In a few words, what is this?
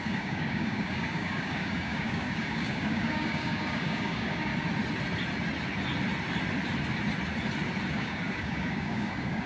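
freight train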